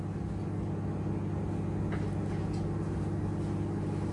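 Microwave oven running with a steady low electrical hum. A faint single tap about two seconds in, a kitchen knife touching the plastic cutting board.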